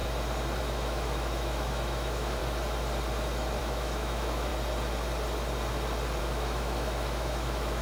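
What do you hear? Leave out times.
A steady low hum that does not change, with a faint even hiss above it.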